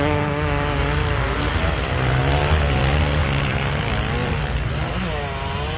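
Motocross dirt bike engines revving as the bikes ride a sand track, their pitch rising and falling as the riders work the throttle. One bike passes close about five seconds in.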